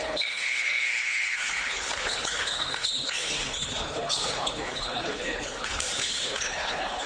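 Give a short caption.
Indoor basketball game sounds in a gym: sneakers squeaking on the hardwood court, a basketball bouncing, and a steady murmur of spectator and bench voices.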